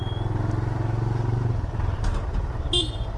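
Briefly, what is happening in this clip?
TVS Raider 125's single-cylinder engine running on the move.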